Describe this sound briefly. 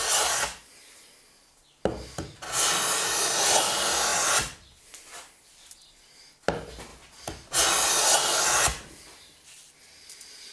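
Hand bench plane cutting shavings from a red oak board.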